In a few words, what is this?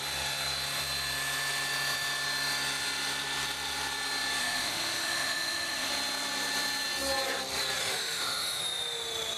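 RC helicopter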